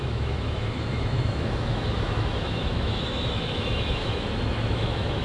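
A steady low rumbling drone, with faint high tones coming in about two and a half seconds in.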